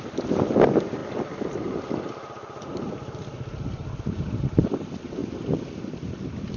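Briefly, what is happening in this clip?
Wind buffeting the microphone: an irregular low rumble that rises and falls in gusts.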